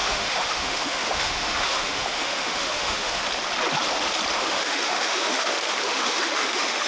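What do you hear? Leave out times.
Shallow rocky stream rushing and burbling over stones in a steady wash of water noise.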